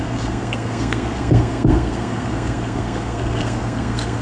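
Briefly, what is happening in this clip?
Close-miked chewing of a red bell pepper sandwich: soft, wet mouth sounds and small clicks over a steady low hum.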